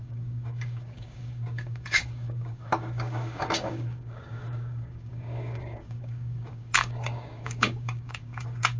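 Sharp metal clicks and clacks of a Spanish-made WWI Ruby pistol being stripped by hand: the magazine drawn out and the slide worked. There are a few separate clicks early in the middle, then a quick run of clicks near the end, over a steady low hum.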